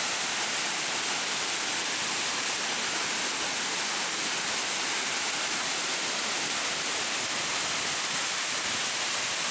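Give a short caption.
A waterfall about 20 m high, rushing steadily, the noise slowly growing louder.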